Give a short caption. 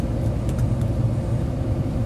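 Cab noise of a semi-truck cruising on a highway: the engine and tyres on the road make a steady, low sound.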